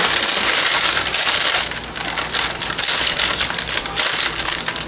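Plastic bag of brownie mix crinkling in irregular bursts as it is handled over a mixing bowl.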